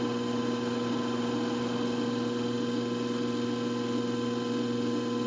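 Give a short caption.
Electric potter's wheel motor running at a steady speed, a constant even hum with a few steady tones layered in it.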